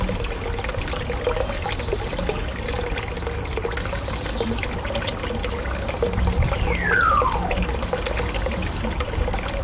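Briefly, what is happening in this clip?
Steady trickling of running water with a faint steady hum.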